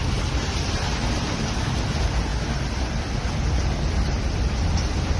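Steady rushing noise of rain and floodwater running across a flooded street.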